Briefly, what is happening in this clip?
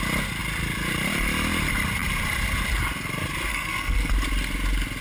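KTM dirt bike engine, heard from on board, revving up and down as it is ridden over a rough trail, with rattling and knocks from the bumps.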